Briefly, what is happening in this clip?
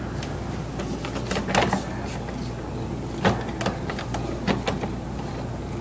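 A long-haired colorpoint cat purring quietly at a closed door, with scattered soft clicks and rustles.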